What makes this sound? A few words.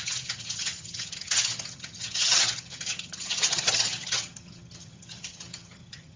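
card pack wrapper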